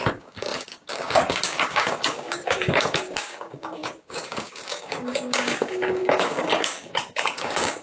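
Clear plastic toy packaging crinkling and crackling in a dense, irregular run as it is pulled at and worked open by hand.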